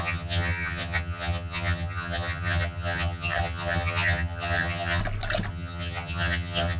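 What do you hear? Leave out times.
Golden retriever lapping water.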